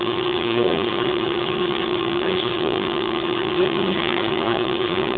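A steady hum at one pitch over faint background noise.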